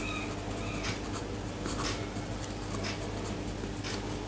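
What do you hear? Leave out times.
Pen writing on paper: faint, irregular scratches and taps of handwriting strokes.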